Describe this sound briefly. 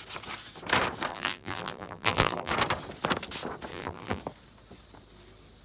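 Printed card sheets and a paper instruction sheet rustling and rubbing as they are handled and shuffled, in short irregular bursts.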